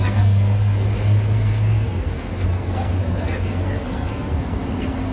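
Low, steady engine drone from a vehicle in street traffic. It stops about two seconds in and comes back briefly, over general street noise and faint voices.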